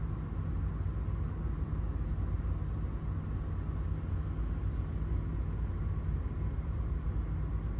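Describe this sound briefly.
Steady in-cabin road noise of a Mercedes-Benz car cruising at motorway speed, mostly a low rumble with no changes in pace.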